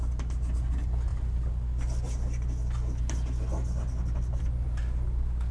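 Chalk writing on a blackboard: faint, irregular scratches and taps of the chalk strokes.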